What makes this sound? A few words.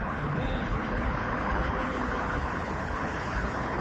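road traffic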